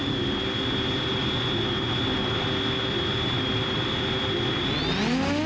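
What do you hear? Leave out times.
Motors of a 7-inch FPV quadcopter, a GEPRC Crocodile 7, spinning at idle on the ground with a steady high whine and prop rush.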